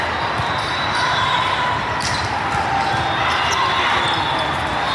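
Volleyball hall din: balls bouncing and being struck on the courts, with a sharp smack about two seconds in, over a steady murmur of distant voices.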